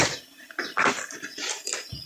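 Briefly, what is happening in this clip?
A spoon stirring a thick milky drink in a clay pot, making short irregular scraping strokes, with a few faint bird chirps.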